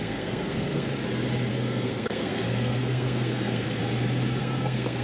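Jeep driving slowly on a dirt trail, heard from inside the cab: a steady low engine hum under a constant wash of tyre and trail noise.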